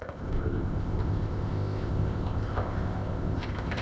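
A steady low hum and rumble, with faint voices near the end.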